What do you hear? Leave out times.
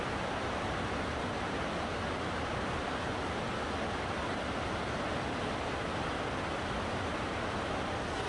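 Large waterfall at heavy flow: a steady roar of falling and churning water.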